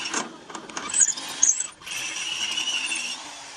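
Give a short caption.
Metalworking workshop noise.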